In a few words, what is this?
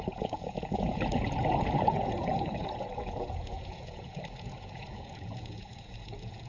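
scuba bubbles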